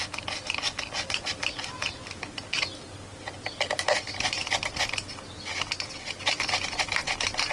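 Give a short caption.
Irregular clicks, taps and scraping from hand-assembling a small wooden speaker box: polyester stuffing, a speaker's metal mounting plate and small screws being handled and fitted.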